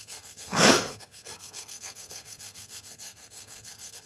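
Nail file rubbing along the side of a gel nail in quick, even back-and-forth strokes, with one louder scrape about a second in.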